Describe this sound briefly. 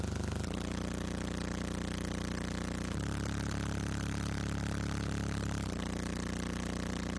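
Loud bass played through six old-school JBL 1200GTi 12-inch subwoofers in a truck's wall, heard from the cab. It is recorded close to full scale on a phone, so it comes out as a heavy, overloaded drone.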